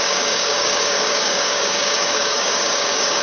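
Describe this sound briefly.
Motor-driven wire brush wheel spinning steadily with a steady hum, scouring a small toothed metal part held against it to clean off rust and dirt.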